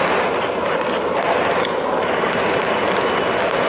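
Steady distant hum of motor traffic, with a few faint sharp clicks.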